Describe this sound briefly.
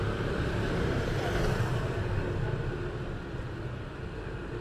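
Busy street traffic, mostly motorcycles running and passing close by, with people's voices in the background.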